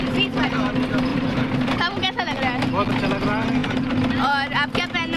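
People talking over the steady drone of a bus running on the road, heard from inside the cabin.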